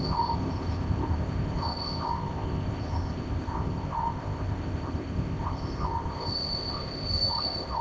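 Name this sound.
scops owl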